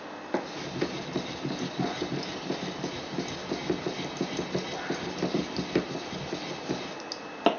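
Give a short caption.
Water splashing and dripping in a basin.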